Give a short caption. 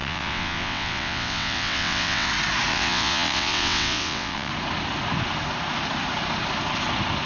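Semi-truck diesel engine running steadily under a constant rushing noise, gradually getting louder.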